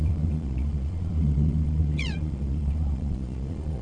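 Steady low background rumble with a single short, high animal call sliding down in pitch about two seconds in, and a fainter brief chirp right at the start.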